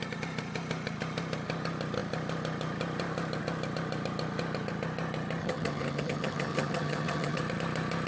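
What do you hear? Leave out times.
1964 Gitan Grillo moped's 49cc single-cylinder two-stroke engine running with a rapid, even firing beat.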